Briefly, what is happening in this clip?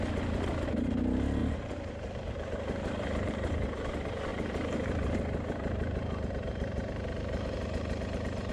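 Beta RR 300 single-cylinder two-stroke enduro motorcycle being ridden on a dirt trail, the engine running and changing revs with the throttle.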